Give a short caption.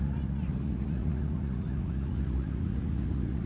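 Sports car engines running and revving as cars drive past one after another.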